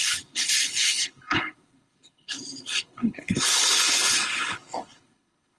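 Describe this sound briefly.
A brush scrubbing and stirring watercolor paint in a plastic tray: a run of short rubbing strokes.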